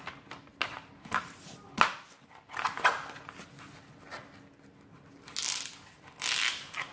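Protective plastic film on a diamond painting canvas being peeled back and smoothed by hand: irregular crinkling and rustling, with two sharp crackles near the middle.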